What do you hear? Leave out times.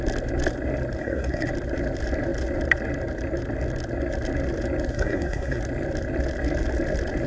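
Steady rumbling noise of a mountain bike being ridden over a gravel track, heard from a camera carried on the bike: wind on the microphone and tyres rolling on loose gravel.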